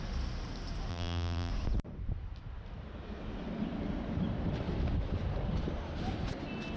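Road traffic: a steady engine rumble with two short high beeps, cut off abruptly a little under two seconds in. After that, a quieter outdoor background with light clicks and clatters of handling.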